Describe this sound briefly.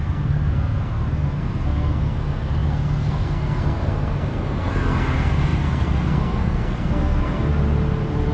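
Road traffic: a steady low engine rumble.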